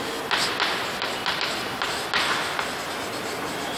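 Chalk writing on a chalkboard: a run of sharp, irregular taps and short scratches as letters are written, ending about three seconds in.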